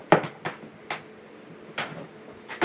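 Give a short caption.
A corgi shifting and pawing about in its bedding inside a wire crate.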